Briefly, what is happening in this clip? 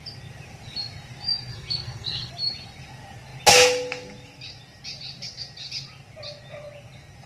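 Birds chirping in short high notes.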